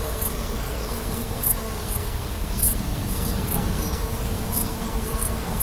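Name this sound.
cricket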